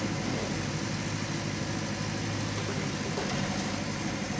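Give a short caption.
Backhoe loader's diesel engine running steadily while the backhoe arm digs and lifts soil, with a few brief sharp clicks.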